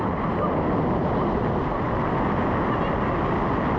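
Paramotor trike's engine and propeller running steadily in flight, a loud continuous drone mixed with air rushing past.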